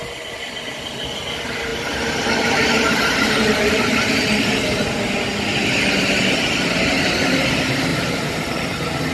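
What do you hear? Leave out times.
Thameslink Class 700 electric multiple unit running along the platform: the rumble of its wheels on the rails, with a high electric whine from the traction equipment.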